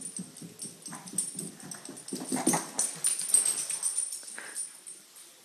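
A Yorkshire terrier makes soft, quick, irregular sounds while holding a ball in its mouth, loudest about two and a half seconds in and dying away near the end.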